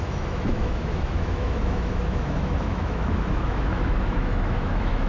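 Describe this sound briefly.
Town-centre road traffic: vehicles running and passing, a continuous low rumble.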